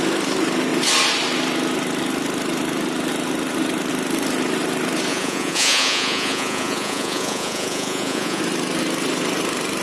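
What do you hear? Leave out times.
Small petrol engine running steadily, belt-driving a flexible screw conveyor that is moving granular material through its tube. A few brief sharp noises stand out over the engine now and then.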